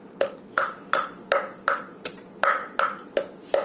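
Wooden pestle pounding garlic and shallots in a mortar: a steady knock about three times a second, each stroke with a brief ring.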